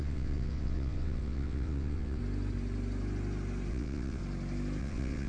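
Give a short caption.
Suzuki GSX-R1000's inline-four engine running at idle, a steady low hum throughout.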